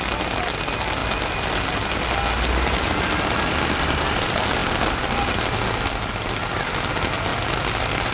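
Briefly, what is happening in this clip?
Heavy downpour hissing steadily on the street, roofs and parked cars, with the low rumble of a tractor engine driving slowly past through the water.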